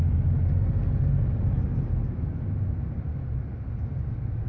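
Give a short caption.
Engine and road noise heard from inside a moving city bus: a steady low rumble.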